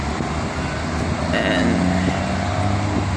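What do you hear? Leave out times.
Car engine running nearby, a steady low hum.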